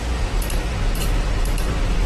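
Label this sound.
clicks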